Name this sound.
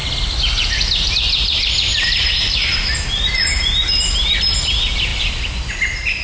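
birds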